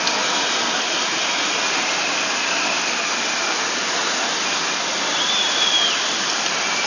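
Steady wash of rain mixed with the hubbub of a large marching crowd, no single voice standing out, and a brief faint high tone about five and a half seconds in.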